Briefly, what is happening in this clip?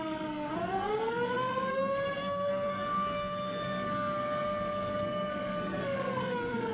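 Launch-site warning siren wailing in slow cycles.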